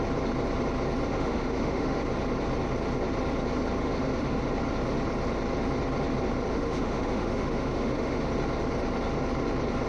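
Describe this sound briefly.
Mercedes-Benz Citaro G articulated bus engine idling at a steady pitch, heard from inside the passenger cabin while the bus stands still.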